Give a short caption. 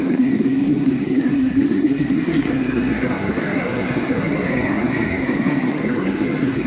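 Commercial wok burner running steadily at high flame. Over it come stretches of sizzling food and a metal ladle scraping in a carbon-steel wok as fried rice is stir-fried and tossed.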